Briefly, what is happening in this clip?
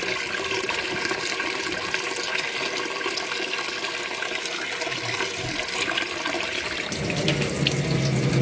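Tap water running steadily into a steel pot of rice in a sink, rinsing the rice.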